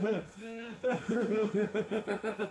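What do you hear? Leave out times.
A man laughing in a long fit.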